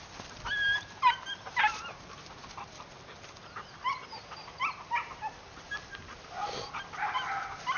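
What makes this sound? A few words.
dog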